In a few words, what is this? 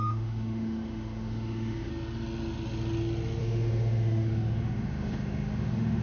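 backup alarm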